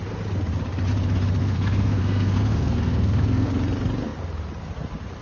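A four-wheeled motor scooter's small engine running under throttle: a steady low hum that eases off about four seconds in.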